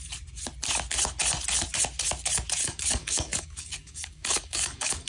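Tarot cards being shuffled by hand: a quick, dense run of card flicks and slaps, pausing briefly twice.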